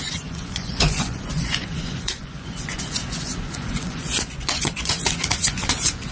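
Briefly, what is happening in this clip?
A tarot deck being shuffled by hand: quick flurries of crisp card clicks and flicks with short lulls, and cards being laid down on the table.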